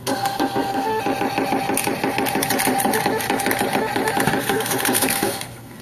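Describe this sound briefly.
Mini wireless thermal receipt printer printing.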